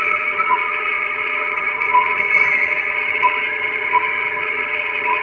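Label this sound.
radio transceiver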